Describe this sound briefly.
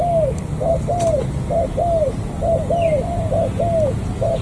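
Spotted dove cooing.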